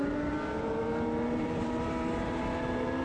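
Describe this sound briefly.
Sportbike engine heard onboard at speed.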